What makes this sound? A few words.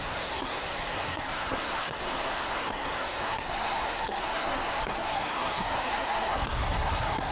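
footsteps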